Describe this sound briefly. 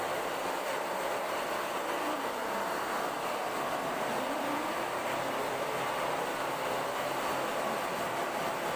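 Computerized single-needle quilting machine running steadily as its sewing head stitches a quilted bedspread on the frame, a dense continuous mechanical noise.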